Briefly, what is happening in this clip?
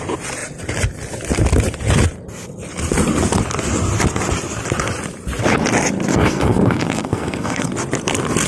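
Camera handling noise on the microphone: irregular rubbing, crinkling and knocks as the camera is positioned and adjusted among rice plants.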